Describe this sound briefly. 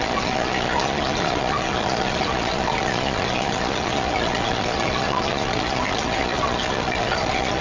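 Fish aquarium water trickling steadily, with scattered small drip-like plinks over a low steady hum.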